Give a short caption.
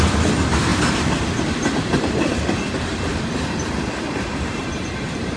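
Freight train cars (tank cars and bulkhead flatcars) rolling past close by.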